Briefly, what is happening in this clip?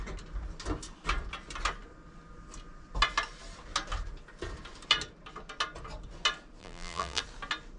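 Irregular clicks and knocks of a person climbing up onto a profiled-steel-sheet roof.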